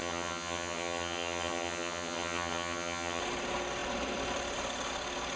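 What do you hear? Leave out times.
Benchtop drill press running steadily, its spade bit boring into a wooden dowel.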